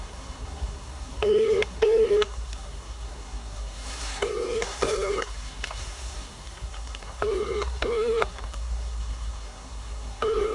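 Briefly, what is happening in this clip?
UK telephone ringing tone heard over a phone's speakerphone.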